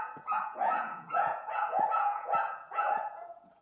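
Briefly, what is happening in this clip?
Several dogs barking in rapid, overlapping volleys at different pitches.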